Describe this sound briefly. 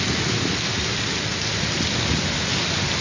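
Heavy rain pouring steadily onto a road and pavement.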